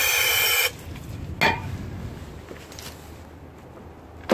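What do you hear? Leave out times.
A short spray hiss of carb cleaner and a click.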